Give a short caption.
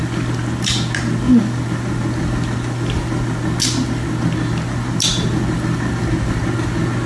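Scattered sharp clicks and cracks of cooked seafood shells being picked apart by hand, with some eating sounds, over a steady low hum.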